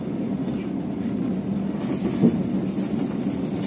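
Passenger train running, heard from inside the carriage: a steady rumble of the wheels on the track with a low hum, and a hissing that grows louder about halfway through.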